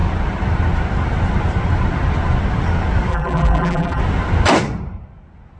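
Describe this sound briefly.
A steady low rumble of background noise.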